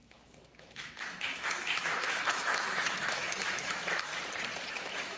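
Audience applauding, breaking out suddenly about half a second in and holding steady.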